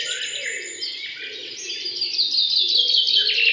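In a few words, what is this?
bird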